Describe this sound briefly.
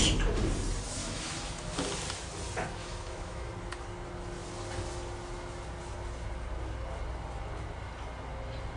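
Old 1950 Otis single-speed traction elevator.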